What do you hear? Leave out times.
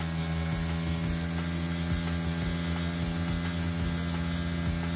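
Bajaj Pulsar NS160's single-cylinder engine held at high revs at a steady, unchanging pitch during a burnout, the rear tyre spinning on the wet road.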